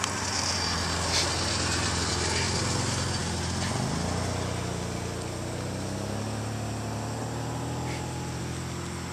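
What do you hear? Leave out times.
A motor vehicle drives past.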